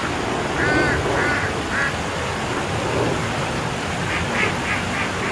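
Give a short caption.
A duck quacking in short runs of several quick quacks, about six runs with long gaps between them, over a steady background noise.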